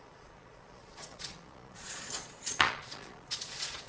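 Paper and rulers being handled on a wooden workbench: rustling and scraping, with one sharp knock a little under three seconds in, over a low steady hum.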